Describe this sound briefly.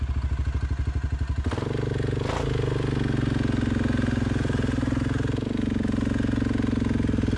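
2022 Suzuki KingQuad 750's single-cylinder engine running through an aftermarket HMF Performance series exhaust.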